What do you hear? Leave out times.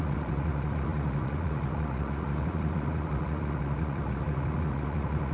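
Bus diesel engine idling: a steady low drone that holds one pitch.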